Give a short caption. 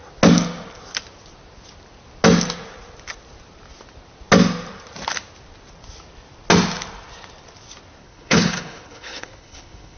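Steel adze head biting into a red pine log as it is hewn square.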